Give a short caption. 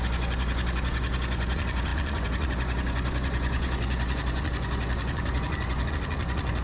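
Diesel engine of a 1956 Caterpillar D6 9U crawler dozer running steadily and loud as the dozer crawls and pushes through brush.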